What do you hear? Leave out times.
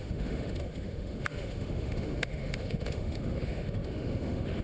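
Wind buffeting the microphone of a camera riding on a cyclocross bike, over the low rumble and rattle of the bike running fast on grass and dirt, with scattered sharp clicks.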